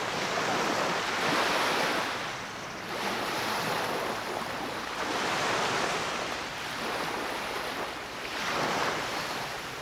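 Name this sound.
ocean waves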